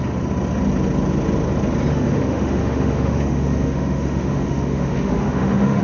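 Vehicle engine running steadily on the move, a low hum with road noise, as the filming vehicle follows close behind a heavily loaded light truck.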